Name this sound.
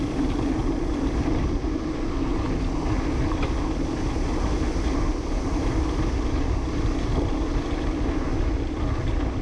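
wind noise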